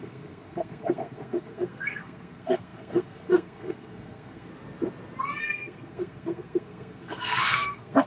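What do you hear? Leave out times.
A house cat meowing faintly for attention.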